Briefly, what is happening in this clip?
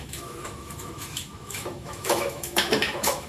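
Scattered light clicks and taps of small parts being handled by hand in a car's engine bay around the intake manifold.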